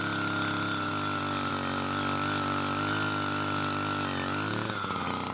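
Harbor Freight gas auger powerhead running steadily under load while boring a post hole in soil. Near the end its engine note falls and fades as it winds down.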